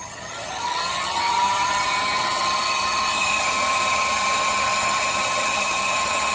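A 1200-watt, 110-volt heat gun switched on with a click, its fan motor whining up to speed over about two seconds and then running steadily over a rush of air.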